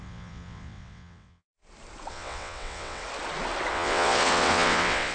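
A low rumble fades out to a moment of silence about one and a half seconds in. Then a rushing water-splash sound swells to a peak near the end and dies away.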